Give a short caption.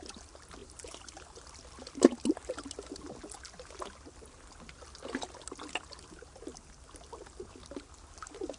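Water lapping and trickling.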